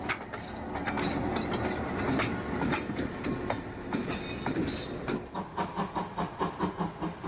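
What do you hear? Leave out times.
Railroad cars clacking over rail joints as a train rolls past.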